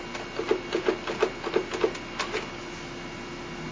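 A door that sticks being rattled and worked open: a quick, irregular run of clicks and knocks lasting about two and a half seconds, then stopping.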